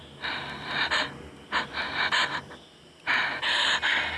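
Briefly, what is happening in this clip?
A person gasping and breathing hard in clusters of short, quick, ragged breaths, broken by two brief pauses.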